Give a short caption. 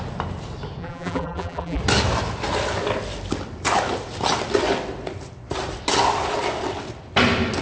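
A steel trowel scraping and scooping wet mortar out of a metal bucket, in an irregular run of scrapes and knocks against the bucket, with dull thuds as the mortar drops onto the floor bed.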